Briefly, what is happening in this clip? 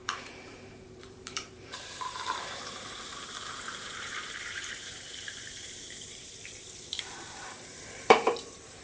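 A can of carbonated lemon sour is cracked open with a sharp click and hiss.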